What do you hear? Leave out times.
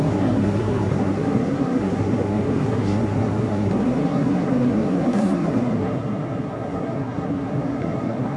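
Road vehicle's engine and road noise heard from inside the cabin while driving.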